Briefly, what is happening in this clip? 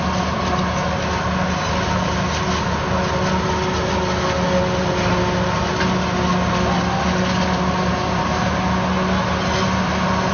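New Holland FX48 self-propelled forage harvester running steadily while chopping maize into silage, with the Ford 4000 tractor's engine running alongside; a loud, even machine drone that does not change.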